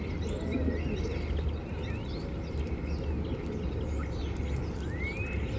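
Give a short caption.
Small songbirds of a mixed feeding flock (European greenfinches, tree sparrows, a common starling) chirping and twittering: many short high calls scattered throughout, over a steady low background rumble.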